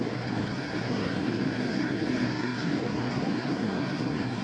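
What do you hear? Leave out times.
Areca nut splitting machine with two blades running steadily, a loud, even mechanical din with a constant hum as nuts pass through and are cut into halves.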